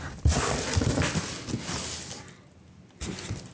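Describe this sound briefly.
Cardboard shipping box being opened: packing tape slit with a knife and pulled free, and the cardboard flaps folded back and handled. The sound comes in irregular crinkling, scraping bursts with short pauses.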